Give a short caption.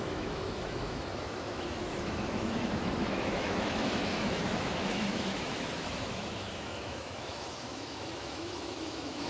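Wind blowing steadily, with a faint moan that rises and falls.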